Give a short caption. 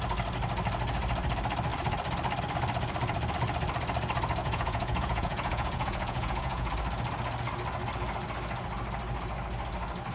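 Diamond T 980's Hercules six-cylinder diesel engine idling steadily.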